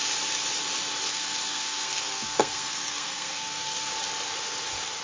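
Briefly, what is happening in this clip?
Diced onions sizzling in oil in a nonstick frying pan while they brown, stirred now and then with a spatula with a few light scrapes and clicks.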